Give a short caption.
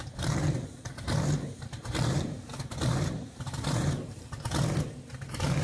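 Supercharged V8 in a mid-1960s Corvette Stingray running with a heavy, uneven lope.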